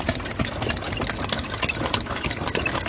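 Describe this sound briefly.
Continuous fast rattling and clattering of a horse-drawn carriage rolling along a paved road.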